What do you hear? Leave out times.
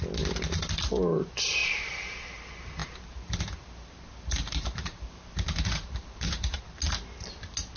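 Typing on a computer keyboard: irregular runs of key presses as text and key shortcuts are entered.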